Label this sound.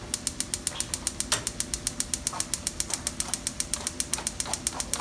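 stove igniter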